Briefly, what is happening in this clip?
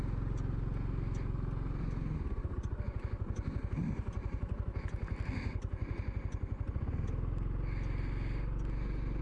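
Kymco Xciting 500 maxi-scooter's single-cylinder engine running while ridden.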